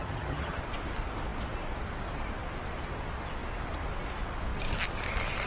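Low, even rumble of wind on the microphone beside a pond. About five seconds in, a spinning reel starts being cranked: a fast, rattling clicking with a thin high whine.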